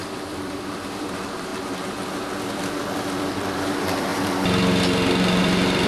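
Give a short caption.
Kobalt 80V battery self-propelled lawn mower running as it cuts grass: a quiet, steady hum that grows slowly louder as it comes closer.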